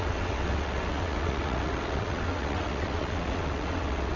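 Tea-processing machinery running steadily: the conveyor and processing machines give a constant loud mechanical noise over a deep hum.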